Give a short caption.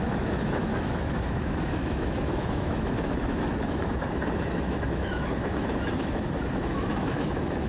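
Norfolk Southern freight train's covered hopper cars rolling past close by: a loud, steady rumble of steel wheels on the rails.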